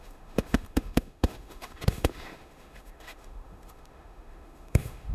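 Boxing gloves smacking into focus mitts in a quick combination: about seven sharp smacks in the first two and a half seconds, then one more near the end.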